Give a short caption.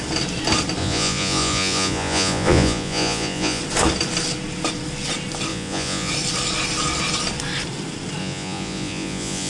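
A spatula stirring and scraping flour and butter in a non-stick pan over a steady sizzle, cooking a roux for white sauce, with irregular knocks of the spatula against the pan.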